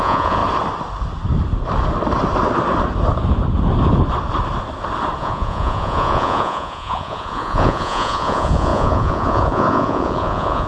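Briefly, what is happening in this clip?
Snowboard sliding and carving over chopped-up snow, a rough scraping rush that swells and eases with each turn, mixed with wind buffeting the microphone.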